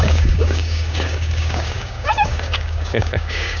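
Malamute/Siberian husky mix puppies playing in snow, with a short high whimper a little past two seconds in and a few sharp clicks about a second later, over a low steady rumble.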